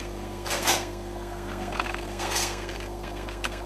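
A few faint, brief clinks and scrapes of teaspoons and cups being handled, about a second in, again about two and a half seconds in, and a sharp click near the end, over a steady low hum.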